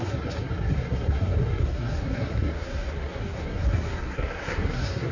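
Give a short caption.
Farm tractor's diesel engine idling steadily, a low even hum.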